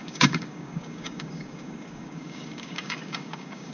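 A roll of tape and a paper template being handled by hand: a sharp click near the start and a louder one about half a second in, then a few faint ticks.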